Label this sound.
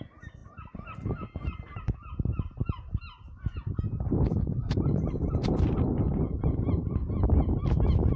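bird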